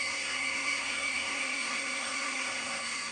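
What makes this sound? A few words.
power drill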